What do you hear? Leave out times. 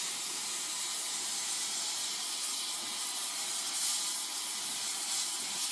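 Oxyacetylene torch flame hissing steadily while it heats the edge of a large Damascus steel blade for differential edge hardening.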